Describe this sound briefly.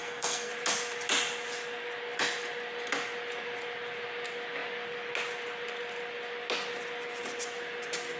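Plastic trim clips and the plastic radiator-support cover snapping and tapping into place under hand pressure.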